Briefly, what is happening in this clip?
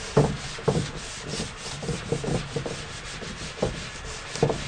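A whiteboard being wiped clean with a cloth, in quick, irregular rubbing strokes across the board's surface.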